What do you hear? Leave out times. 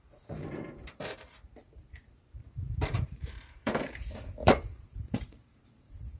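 Scattered light clicks and knocks of screws and small parts being handled at the top of an aluminium stepladder, with stretches of low rumble between them.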